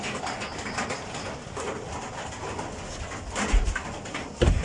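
A dove cooing faintly in the background, with two low thumps in the last second and a half.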